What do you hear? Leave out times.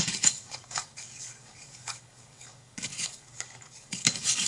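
Thin laser-cut wooden kit pieces clicking, tapping and scraping against each other and the table as they are handled and slotted together by hand.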